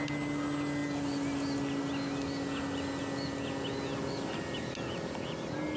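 Electric RC plane passing overhead: its NTM Propdrive 50/50 570KV brushless motor and APC 11x5.5 propeller give a steady drone. The pitch dips slightly about four and a half seconds in and rises again near the end. There is a sharp click about five seconds in.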